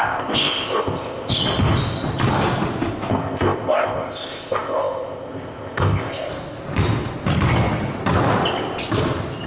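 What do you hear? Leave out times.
A squash rally: the ball is struck by racquets and smacks off the court walls again and again, each hit echoing in the enclosed court, with sneakers squeaking on the hardwood floor.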